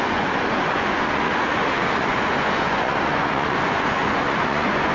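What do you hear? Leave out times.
Airplane engines passing close by.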